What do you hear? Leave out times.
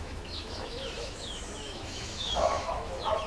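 Birds calling in a garden tree.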